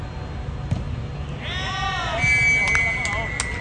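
Players shouting in celebration as a goal goes in, followed by a long, steady referee's whistle blast. Sharp slaps of hand claps and high-fives come near the end.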